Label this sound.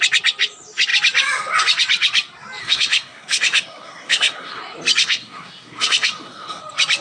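myna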